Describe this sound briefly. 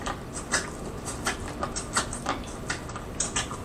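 Close-up eating of buttered corn on the cob.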